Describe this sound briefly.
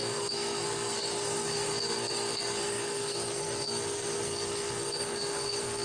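Hermetic compressor of an old Borg Warner Norge refrigerator running with a faint, steady hum, very quiet.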